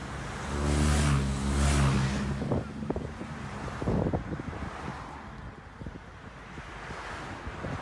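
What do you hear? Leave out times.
Escort motorcycles and support cars of a bike race convoy passing close by on the road, engines swelling and fading as each goes past.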